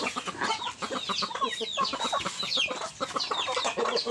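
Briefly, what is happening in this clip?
A flock of chickens clucking and calling in quick overlapping bursts as they crowd to feed.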